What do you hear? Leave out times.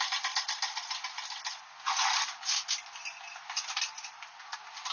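Irregular metallic clinks and rattles of chain and steel parts as a Cummins cylinder head is worked free and lifted on an engine-hoist chain. The sound is thin and tinny.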